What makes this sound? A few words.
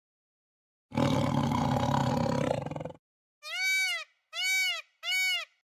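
big cat, peacock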